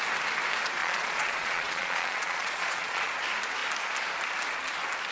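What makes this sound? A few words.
applause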